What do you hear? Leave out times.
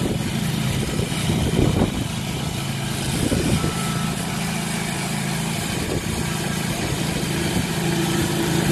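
Commercial walk-behind lawn mower's engine running steadily while cutting grass.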